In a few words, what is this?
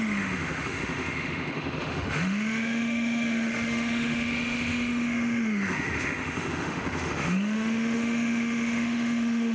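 concrete vibrator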